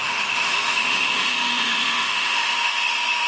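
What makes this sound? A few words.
circular saw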